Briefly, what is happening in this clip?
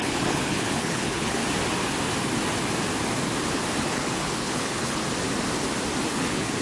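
Chagrin Falls waterfall in heavy, muddy flow, pouring over the rock ledge into a churning pool: a steady, unbroken rush of water.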